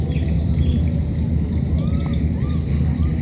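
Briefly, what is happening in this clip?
Outdoor ambience: a steady low rumble under scattered short bird chirps and whistles throughout.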